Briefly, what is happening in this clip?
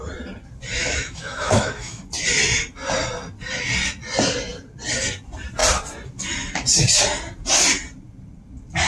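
A man breathing hard and fast through the mouth.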